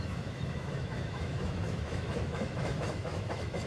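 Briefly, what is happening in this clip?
Double-stack intermodal container cars of a freight train rolling past: a steady, heavy rumble of steel wheels on rail, with the clickety-clack of wheels passing over rail joints.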